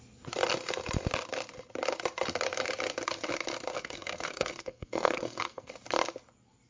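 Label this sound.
insect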